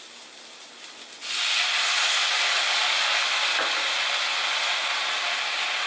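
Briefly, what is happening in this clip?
Shoyu poured into a hot wok of fried Spam and snow peas.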